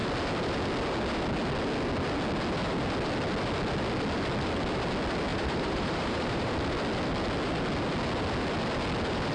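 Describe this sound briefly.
Edge Marine Velocity LS 21-foot jet boat under way, heard from on board: a loud, steady rush of wind on the microphone, water and engine, with no change in pace.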